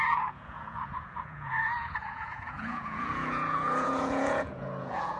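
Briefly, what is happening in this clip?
TVR Griffith 500's V8 revving hard and dropping back again and again as the car is slid through a cone course.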